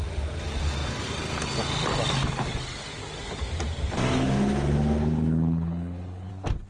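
A few sharp clicks of the car door being opened over a low engine hum. Then, a little past halfway, the car's engine pulls away and accelerates, its pitch rising for about two seconds before the sound cuts off suddenly.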